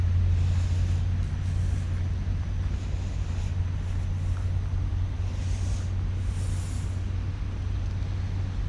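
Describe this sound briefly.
A steady low rumble throughout.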